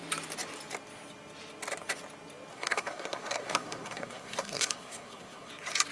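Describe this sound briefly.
Irregular small metallic clicks and clinks of a steel socket pressing and tapping on a steel mesh patch, holding it down in the softened polyethylene of a water tank while it sets.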